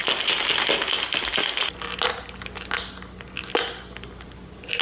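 Espresso with brown sugar being shaken hard in a glass mason jar with a screw-on metal lid, rattling rapidly for about two seconds. After that come a few separate clinks as the jar is opened and poured into a drinking glass.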